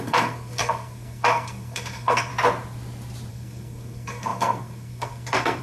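Plastic cups set face down on a dishwasher's top wire rack: a string of light knocks and clacks, about seven spread unevenly, over a steady low hum.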